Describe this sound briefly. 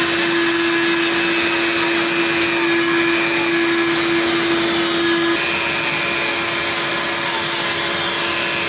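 Dremel 3000 rotary tool running steadily, its carving bit grinding away tupelo wood.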